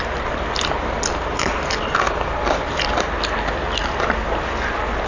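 Close-miked eating sounds: chewing with small wet mouth clicks while fingers mix rice on a steel plate. Three sharper clicks stand out near the middle.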